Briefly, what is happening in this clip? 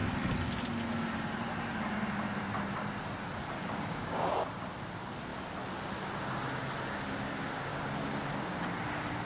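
A fire truck's Detroit Diesel 8V two-stroke V8 diesel engine running under load as the truck drives off, a steady low drone whose pitch shifts a little.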